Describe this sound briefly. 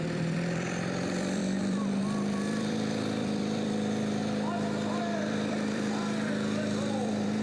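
A 1999 Ford diesel pickup pulling under full throttle.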